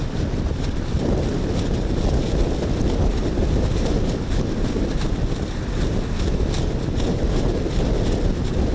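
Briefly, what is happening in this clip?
Gale-force wind of about 40 knots buffeting the microphone in a loud, steady low rumble, over the noise of storm waves breaking on the lake shore.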